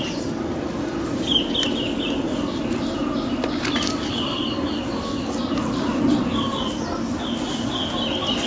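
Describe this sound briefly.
Hands rustling and pressing coconut coir and crumbly potting soil into a pot around a planted branch, with scattered small crackles.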